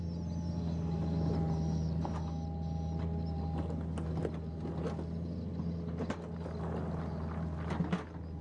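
Komatsu PC45 mini excavator's diesel engine running steadily under load, with a whine that comes and goes as the boom and arm move. Scattered sharp knocks and scrapes come from the bucket digging into broken road surface and rubble.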